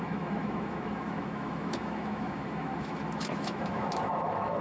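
Running noise of an LA Metro Blue Line light-rail car heard from inside the crowded car: a steady rumble of wheels on track, with a sharp click about three and a half seconds in and the noise growing louder near the end.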